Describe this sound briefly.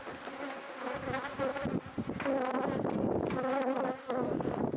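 Honeybees buzzing loudly and continuously close to the microphone at an opened hive, the pitch of the buzz wandering up and down as individual bees come and go.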